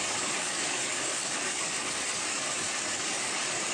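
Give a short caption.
Radial piston aircraft engine running steadily: a loud, even noise that does not change.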